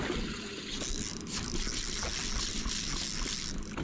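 A hooked bass splashing at the water's surface as it is reeled to the boat and lifted out, the splashing getting louder about a second in.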